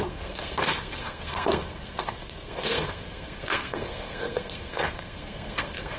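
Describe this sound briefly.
Paper documents and folders being handled while someone leafs through filed papers: an irregular run of rustles, small clicks and taps.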